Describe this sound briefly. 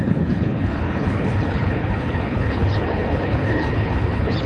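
Boeing 787 Dreamliner's Rolls-Royce Trent 1000 jet engines running on the runway before take-off: a steady rumble with a thin high whine. A bird chirps a few times.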